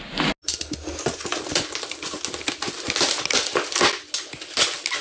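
Shipping parcel and its packaging being handled and opened: irregular crinkling and rustling with many small clicks, cut off briefly about half a second in.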